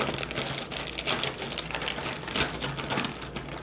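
Plastic Flamin' Hot Cheetos chip bag crinkling as it is handled, a dense run of quick crackles.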